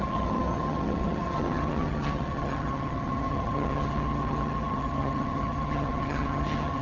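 Industrial machinery running steadily: a constant loud drone with an unchanging high whine and a low electric-motor hum beneath it.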